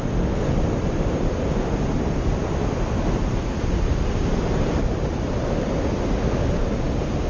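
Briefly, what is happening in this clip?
Wind buffeting the action camera's microphone on its selfie stick in a tandem paraglider's flight: a steady, loud, low rush with no engine.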